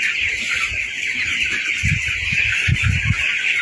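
Continuous high-pitched peeping of a large flock of young broiler chicks, with a few soft low thumps about two to three seconds in.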